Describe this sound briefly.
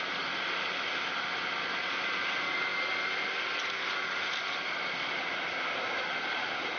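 Snowmobile engine running under way, its pitch wavering early on.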